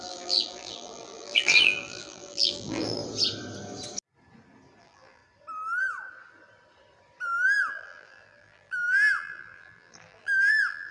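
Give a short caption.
Dawn chorus of many birds chirping and calling over each other.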